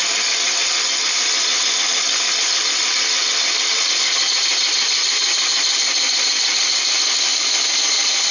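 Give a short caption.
Twenty-year-old Craftsman bandsaw running steadily, its blade cutting lengthwise through a tea olive log to make knife-handle scales. The sound is a steady, even hiss and whir.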